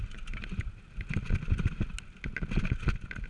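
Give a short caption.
Mountain bike descending a dirt singletrack.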